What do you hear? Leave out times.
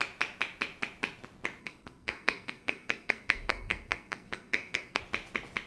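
Hand percussion of a head massage.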